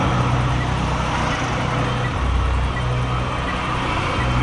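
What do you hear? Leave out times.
Steady low hum of an idling car engine and street traffic as picked up by a dashcam.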